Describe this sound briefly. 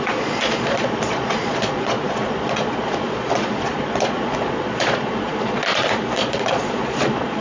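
A baby's hands slapping and pressing the keys of a computer keyboard: irregular key clacks at an uneven pace.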